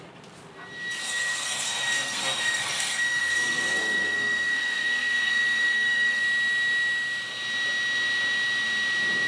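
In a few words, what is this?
table saw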